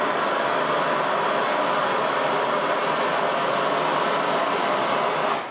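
Handheld propane torch burning with a steady rushing hiss, its flame played onto a thin sheet held in the hand; the torch is shut off near the end and the hiss cuts off suddenly.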